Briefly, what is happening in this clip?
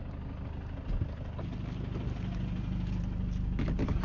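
Van engine running with a steady low hum.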